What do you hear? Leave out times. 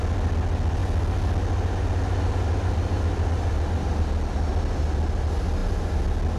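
Tugboat's diesel engines running steadily, a loud low drone. The sound is muddied by vibration from the camera's mount.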